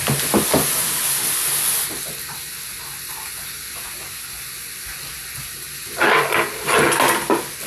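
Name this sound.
frying bacon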